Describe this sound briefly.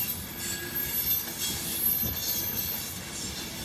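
A train running through the station, its wheels clattering over the rail joints and squealing.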